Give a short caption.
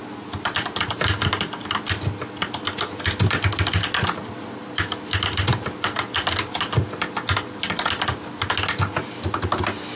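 Typing on a Cherry G81 1800 keyboard retrofitted with lubed Gateron Yellow linear switches on a stainless steel plate.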